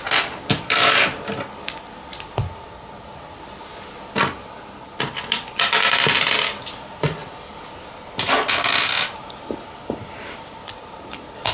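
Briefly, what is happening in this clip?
Plastic K'nex connectors and rods clattering and clicking on a wooden table as they are handled and fitted together: a handful of short rattling bursts of parts being set down or shuffled, with scattered small clicks between them.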